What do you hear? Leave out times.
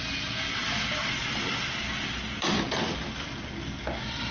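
Model river-cleaning boat's small DC motors running.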